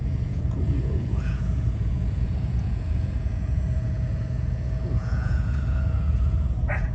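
Steady low outdoor rumble with faint voices in the distance.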